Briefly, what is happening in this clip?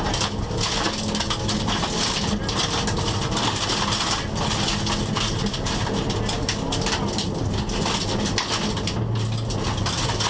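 Subaru rally car's engine running hard at speed, heard from inside the stripped cabin, over a constant crunch and rattle of gravel under the tyres and against the underbody.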